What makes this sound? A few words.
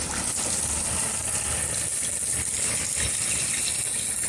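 water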